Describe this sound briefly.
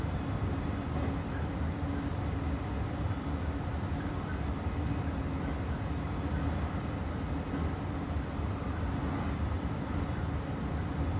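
Meitetsu 3150 series electric multiple unit running at speed, heard from inside the car: a steady rumble of wheels on rail with a constant motor hum.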